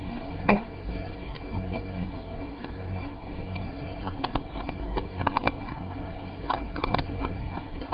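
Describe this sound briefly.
Red fox eating from a shallow dish.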